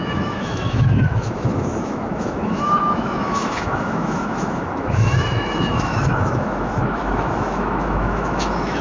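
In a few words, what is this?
animal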